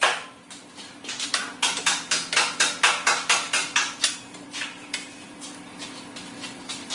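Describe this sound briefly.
Manual ratcheting tube bender bending a 1¾-inch tube.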